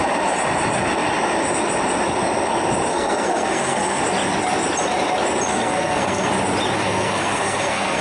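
Amtrak Auto Train's enclosed autorack cars rolling away on the track: a steady rail rumble and wheel noise that fades slowly as the train recedes.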